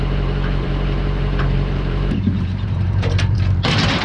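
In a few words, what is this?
truck engine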